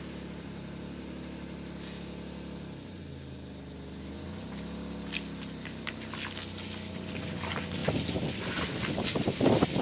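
A car's engine running low and steady as it rolls slowly along a waterlogged lane. From about halfway, the tyres start crackling and splashing over the wet, gritty surface, getting louder toward the end.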